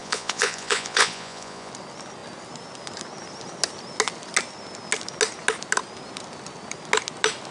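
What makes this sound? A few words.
hammer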